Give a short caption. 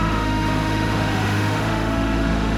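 Kubota LX2610 subcompact tractor's 26-horsepower three-cylinder diesel engine running steadily as the tractor drives, heard from the seat.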